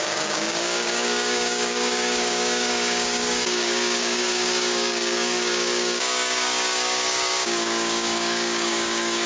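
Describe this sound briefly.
Saito FG-19R3 three-cylinder four-stroke petrol radial model engine running on a test stand and swinging a wooden propeller. It is still being run in and its running is uneven.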